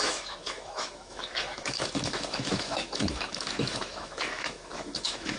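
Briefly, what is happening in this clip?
Close-up eating sounds: irregular crunching, chewing and wet mouth clicks as food is bitten and chewed.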